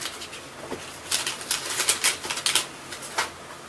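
Handling noise: a quick run of sharp clicks and crackles in the middle, with a few single clicks before and after, as something is handled close to the microphone.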